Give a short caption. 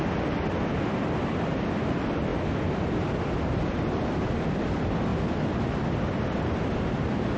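Surf breaking and washing up a sandy beach, a steady roar of waves, with wind buffeting the microphone.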